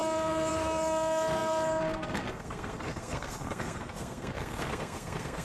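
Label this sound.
train horn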